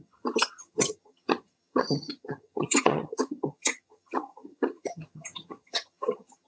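Close-miked chewing and biting of crispy fried chicken: a quick, irregular run of short wet smacks and crunches, with a louder crunch near the end.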